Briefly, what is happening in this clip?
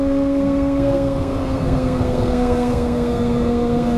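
Kawasaki ZX-25R's 249 cc inline-four engine running through an SC-Project titanium exhaust at highway cruising speed, a steady high-pitched drone with wind rush.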